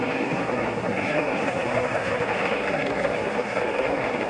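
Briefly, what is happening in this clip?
Vintage electric tram running past on street track, its sound growing louder as it draws level and easing off as it moves away.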